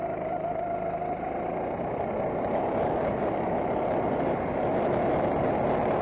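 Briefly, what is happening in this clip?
Racing kart engine heard close up from the kart itself, running hard with its note wavering up and down through the laps.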